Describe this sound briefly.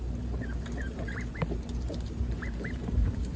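A flock of young ducks calling softly with short, scattered calls while they feed, bills dabbling in the water dish.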